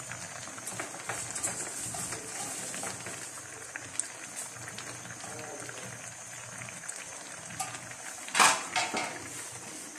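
Metal spatula stirring bitter gourd (ampalaya) leaves in an aluminium wok, with small clicks and rustles throughout. A sharp scrape or knock of the spatula against the pan comes about eight and a half seconds in, and a couple more near the end.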